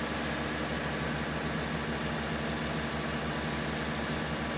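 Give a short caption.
Tractor engine running steadily at constant speed beside a slurry tanker being filled by suction hose from an effluent bladder, with a thin steady whine over the engine hum.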